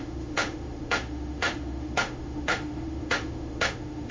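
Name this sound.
blacksmith hammer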